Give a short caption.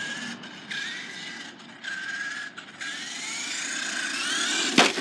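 Remote-control toy car's small electric motor whining, its pitch rising and falling as the car speeds up and slows. There are a few brief stops.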